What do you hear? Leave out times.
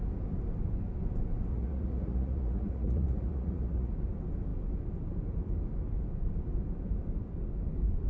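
Steady low rumble of an airliner cabin in motion: engine and airflow noise heard from inside, with a few faint ticks.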